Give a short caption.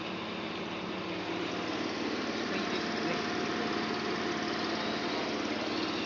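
Steady engine drone of the air compressor and cable-blowing machine running, over a broad hiss of compressed air.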